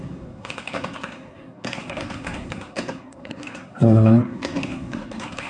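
Typing on a computer keyboard: several short runs of keystrokes with pauses between them.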